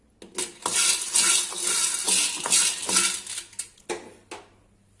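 Wooden spatula stirring dry whole chickpeas in a metal kadai: the hard grains scrape and rattle against the pan in a busy run of strokes for about two and a half seconds, then a couple more strokes near the end.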